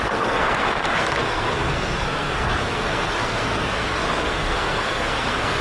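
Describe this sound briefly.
Steady rain pouring down, with close drops tapping now and then.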